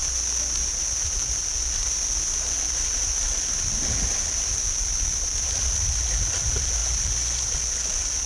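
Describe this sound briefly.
Steady high-pitched drone of insects in the riverside jungle, over a low uneven rumble.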